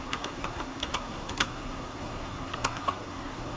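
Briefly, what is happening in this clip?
Typing on a computer keyboard: sparse, irregular keystroke clicks with short pauses between words, over a faint steady low hum.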